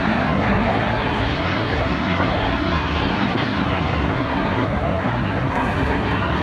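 Steady, even background din with faint murmured voices.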